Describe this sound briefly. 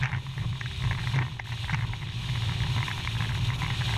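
A bass boat's Mercury outboard running at speed through rough water.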